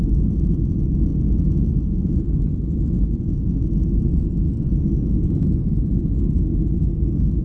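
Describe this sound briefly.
Cabin noise from a window seat of a Boeing 737-800 moving on the ground: a loud, steady low rumble of its CFM56 engines and rolling gear, opening with a brief thump.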